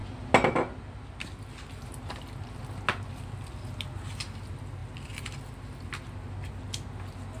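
A hand squishing and turning raw pork pieces in marinade in a plastic bowl: scattered short wet squelches and light clicks, with a louder clatter of several quick knocks about half a second in.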